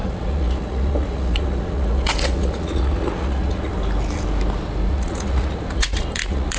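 Crisp, hollow panipuri shells being cracked open with the fingers and crunched while eating, heard as a few sharp crackles: one about two seconds in and three close together near the end. A steady low hum runs underneath.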